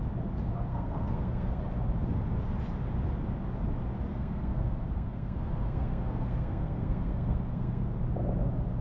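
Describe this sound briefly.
Steady city road traffic under an elevated highway: a continuous low rumble of cars and buses with no sharp events.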